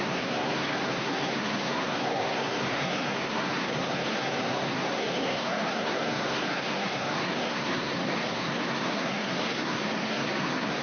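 Steady rush and splash of water from an indoor pool's fountain jets and spray-play features, with faint voices of swimmers in the background.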